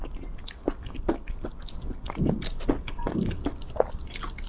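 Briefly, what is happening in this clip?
Close-miked eating of noodles: slurping strands in with several louder slurps, and chewing with many small wet mouth clicks.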